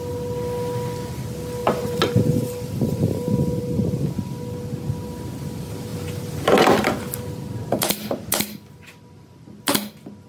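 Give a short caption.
Pneumatic brad nailer firing brads into wooden trim.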